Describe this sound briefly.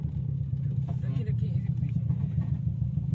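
Toyota Corolla E140 engine heard from inside the cabin, droning steadily while cruising.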